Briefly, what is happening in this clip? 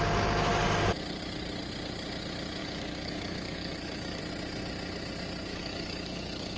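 John Deere 5085M tractor's diesel engine running steadily under load while pulling a harrow.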